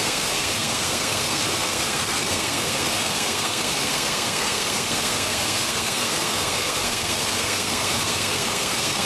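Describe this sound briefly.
Steady rain falling on pavement: an even, bright hiss with no separate drops or other events standing out.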